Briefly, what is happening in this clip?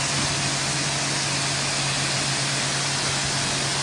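Pressure washer running continuously, its pump motor humming steadily under the hiss of the high-pressure water jet. Three short, slightly louder sounds break in along the way.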